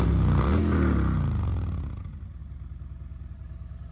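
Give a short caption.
A 2017 Harley-Davidson Tri Glide trike's Milwaukee-Eight 107 V-twin engine idling with a steady beat.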